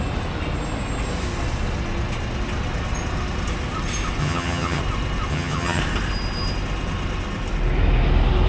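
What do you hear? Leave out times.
City road traffic: buses, coaches and cars passing.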